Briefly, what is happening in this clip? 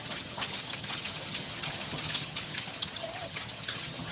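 Wooden beach cabins burning: the fire's steady hiss with many sharp, irregular crackles and pops as the timber burns.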